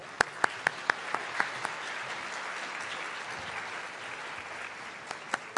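Audience applauding. A few close, sharp individual claps stand out over the steady clapping in the first couple of seconds and again near the end.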